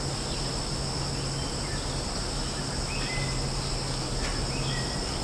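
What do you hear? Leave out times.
A steady, high-pitched insect chorus of crickets or cicadas, with scattered short bird chirps over a low steady hum.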